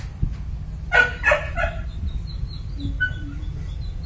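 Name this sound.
animal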